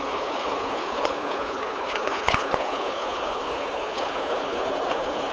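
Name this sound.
rain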